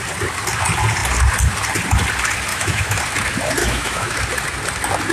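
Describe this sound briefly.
Model trains rolling around the layout: a faint, steady whir of small wheels on the track with many light clicks scattered through it.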